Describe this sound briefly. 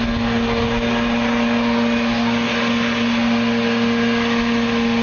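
Diesel engine of a truck-mounted concrete boom pump running loud at steady high revs.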